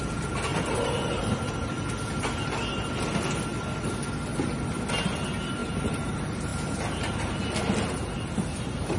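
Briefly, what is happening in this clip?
Automatic plastic bottle blow-moulding machine running.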